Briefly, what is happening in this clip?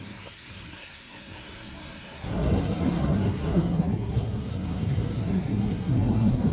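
Heavy rain pouring steadily.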